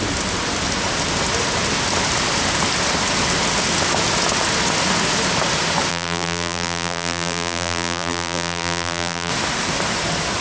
This is a 24h soundscape in front of the shopping mall Mercado in Ottensen that has changed the face of this quartier profoundly